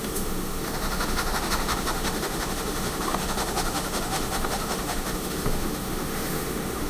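Kakimori dip nib scratching rapidly back and forth across notebook paper as it lays down a wide ink swatch. The scratching is faint and continues for several seconds, then stops near the end.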